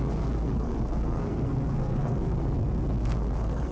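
Heavy wind buffeting the microphone on the open back deck of a moving boat: a loud, steady low rumble, with the boat's engine and rushing water underneath. A short sharp sound cuts through about three seconds in.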